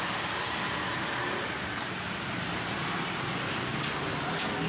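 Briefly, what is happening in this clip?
Steady road traffic noise.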